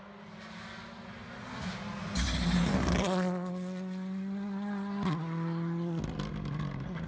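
Rally car approaching and passing close by at speed with a loud rush, then pulling away hard at steady high revs, its engine note dropping with an upshift about five seconds in.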